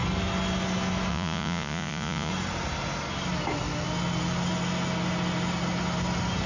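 Liebherr R954C HD Litronic crawler excavator running steadily with a thin whine over the engine tone as its boom and arm are lowered and raised. A brief knock comes a little after three seconds in.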